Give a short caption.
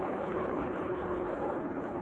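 Airplane flying over.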